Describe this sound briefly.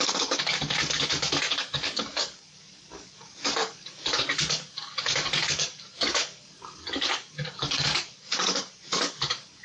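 Typing on a computer keyboard.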